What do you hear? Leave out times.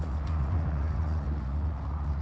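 Bombardier Challenger 604's twin General Electric CF34 turbofan engines running at taxi power: a steady low rumble with a hiss above it. Scattered faint high clicks are heard over it.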